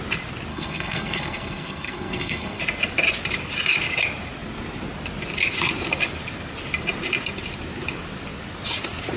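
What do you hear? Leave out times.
Scattered small clicks, taps and rustles of gloved hands handling a plastic headphone earcup, its circuit board and thin wires.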